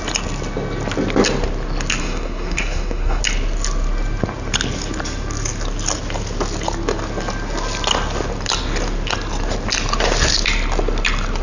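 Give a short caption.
A person chewing a mouthful of rice and cooked greens close to the microphone. It comes as a steady stream of wet smacks, clicks and crunches.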